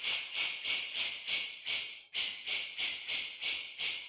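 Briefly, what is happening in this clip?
Cucak jenggot (grey-cheeked bulbul) giving its besetan.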